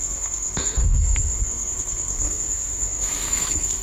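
A steady high-pitched trilling tone runs throughout. A few faint clicks and a soft low bump about a second in come from handling a spoon and containers on the countertop.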